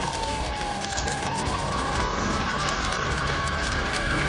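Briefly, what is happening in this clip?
Fire engine siren wailing slowly.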